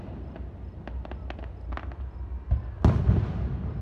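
Aerial fireworks: scattered sharp crackling pops, then a loud shell burst about three seconds in, followed by a fading rumble.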